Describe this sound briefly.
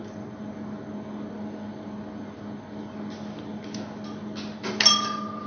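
Light clicks and handling of a micropipette and plastic tubes over a steady low hum of lab equipment.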